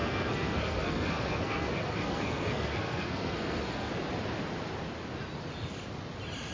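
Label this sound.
ocean waves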